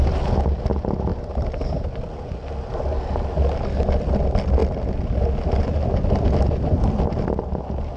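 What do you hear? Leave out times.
Wind buffeting the microphone as a mountain bike rolls over a dirt forest trail, with frequent knocks and rattles as the bike hits bumps.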